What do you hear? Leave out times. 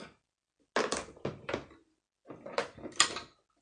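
Plastic Lego bricks being handled and pressed together on a model: three short spells of clattering and knocking.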